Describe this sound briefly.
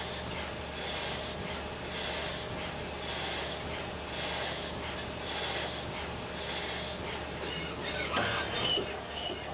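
Miyano BNA-42MSY CNC lathe threading on both spindles at once.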